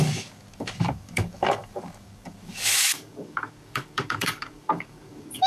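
Small magnetic steel balls clicking and snapping as a slide built of them is pressed into place: a rubbing scrape at the start, then scattered sharp clicks. A falling whistle tone starts just before the end.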